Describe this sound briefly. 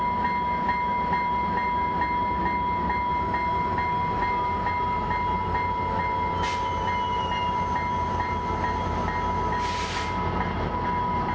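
Diesel locomotive of a commuter train idling steadily.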